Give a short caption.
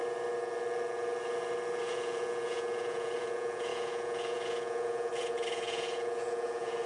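Electric lapidary polishing motor running with a steady hum, as a black opal on a dop stick is pressed against its felt polishing wheel, giving short rubbing sounds on and off.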